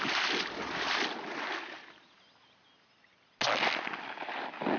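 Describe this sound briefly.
Two shotgun shots.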